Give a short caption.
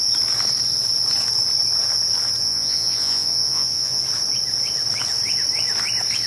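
Insects trilling in a steady, high-pitched chorus, with a bird calling in short repeated notes and a low background rumble during the first two-thirds.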